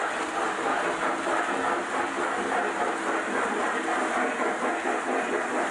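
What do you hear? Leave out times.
Lionel O-gauge model train running past on its track, the wheels giving a steady rattling rumble.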